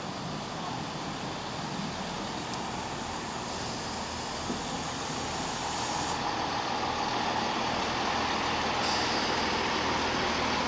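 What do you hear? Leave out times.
Chiltern Railways Class 165 diesel multiple unit at the platform, its underfloor diesel engines running steadily.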